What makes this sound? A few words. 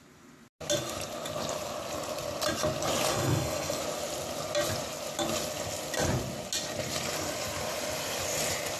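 frying food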